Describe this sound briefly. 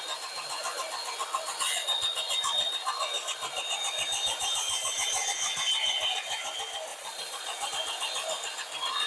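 Drill-driven sanding drum grinding the metal shoe of a DeWalt DCS573 circular saw, taking material off to make the base plate flat and square. A steady high whine with a harsh grinding hiss that swells and eases as the plate is pressed on and lifted, dipping briefly several times.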